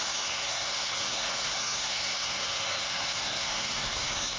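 Palm-fruit malpua batter sizzling in hot oil as it is ladled into a kadai to fry: a loud, steady hiss that eases off a little near the end.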